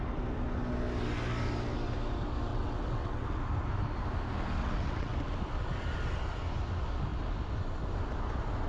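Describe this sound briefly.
Steady road-vehicle noise: engines humming and tyres running on the road, without a break.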